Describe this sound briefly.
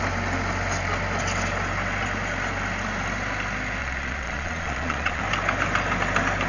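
Heavy-equipment diesel engine running steadily with a low drone.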